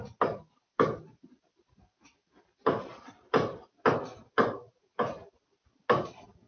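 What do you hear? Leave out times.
A stylus tapping on a smart-board screen while numbers are written by hand.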